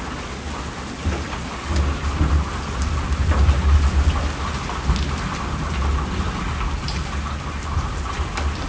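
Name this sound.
thunderstorm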